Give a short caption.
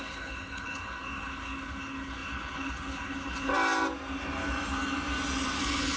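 Diesel freight locomotive's air horn sounding for a grade crossing as the train approaches: a long blast, a short one.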